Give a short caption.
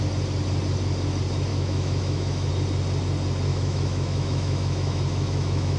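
Alsthom diesel locomotive No. 4110's engine running with a steady, loud, low drone as the locomotive moves along the platform.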